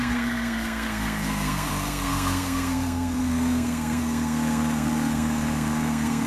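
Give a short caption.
Rotax 503 two-stroke twin snowmobile engine, freshly set up with cleaned points, a dipped carburettor and a new fuel pump, running steadily on a test stand.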